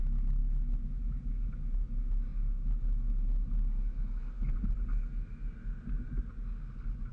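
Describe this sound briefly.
A car's engine and tyres giving a steady low rumble as it rolls slowly.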